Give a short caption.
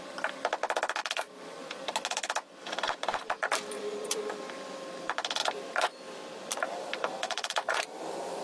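An axe splitting a small block of wood into thin pieces: several short bursts of rapid crackling clicks as the wood splits, with a few sharp knocks in between.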